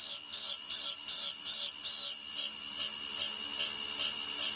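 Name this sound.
CNC mill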